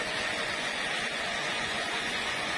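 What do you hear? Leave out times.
Band sawmill running steadily, its blade sawing through a squared acacia log, with a constant high hum over the machine noise.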